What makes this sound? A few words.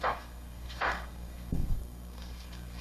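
hum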